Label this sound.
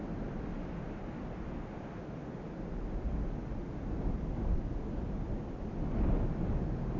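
wind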